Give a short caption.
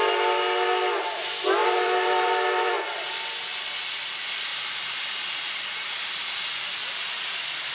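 Chime whistle of Reading 2102, a 4-8-4 steam locomotive.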